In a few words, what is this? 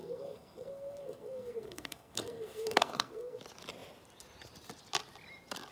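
pigeon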